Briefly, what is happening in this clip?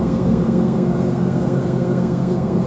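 JNR EF63 electric locomotive standing with its auxiliary machinery running: a steady mechanical hum made of several held tones, unchanging throughout.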